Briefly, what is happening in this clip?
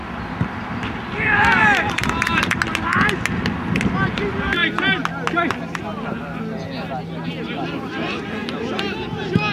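Touchline sound of amateur football matches: players and spectators shouting and calling out, with sharp clicks and knocks among the voices.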